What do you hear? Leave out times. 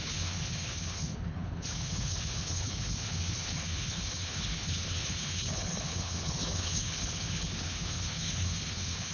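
Compressed-air paint spray gun hissing steadily as it lays a coat of base colour, over a steady low hum from the spray booth.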